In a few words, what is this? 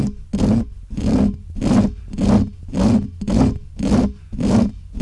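mic scratching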